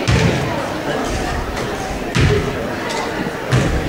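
A basketball bouncing on a hardwood gym floor: three single bounces, the second about two seconds after the first and the third about a second and a half later, over a faint murmur of voices.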